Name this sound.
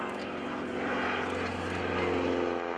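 propeller airplane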